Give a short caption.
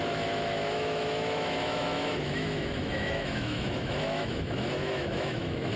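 Late model stock car's V8 engine heard from inside the cockpit, running hard at a steady pitch.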